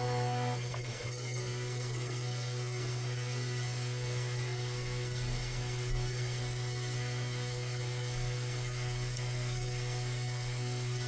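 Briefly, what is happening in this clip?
Sainsmart Genmitsu 4040 Pro CNC router's 52 mm spindle running with a steady hum as the bit cuts a half-millimetre-deep spiral groove into an oak blank turning on the rotary axis.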